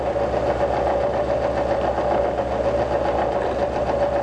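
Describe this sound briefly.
An electric power tool's motor running steadily with a strong, even hum.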